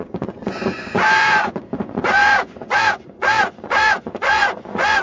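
New Year's party horns blown by the revellers: one long buzzy blast about a second in, then a run of six short toots about two a second, each a steady reedy tone.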